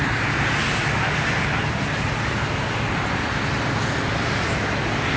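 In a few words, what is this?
ambient noise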